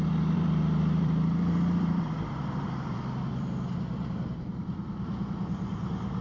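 Honda Valkyrie's flat-six engine running steadily, heard from the rider's seat. About two seconds in it becomes quieter and carries on at that level.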